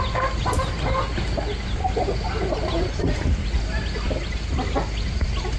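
Chickens clucking faintly, a scattering of short calls.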